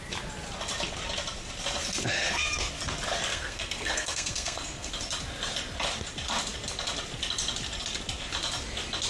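Electric spinning-butterfly cat toy running, with many irregular light clicks and taps as cats paw at the butterfly and the toy's plastic base.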